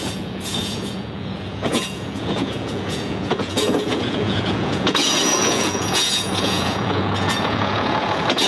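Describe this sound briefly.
A 600 hp Tulloch diesel railcar runs slowly past, with a steady diesel engine hum, wheels clicking over rail joints and some high wheel squeal. It is loudest as it goes by.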